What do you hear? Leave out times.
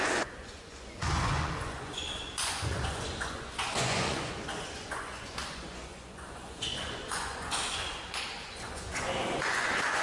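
Table tennis rallies: the celluloid ball clicking off the rackets and the table in quick exchanges in a large hall. Between points there are louder bursts of crowd noise and voices.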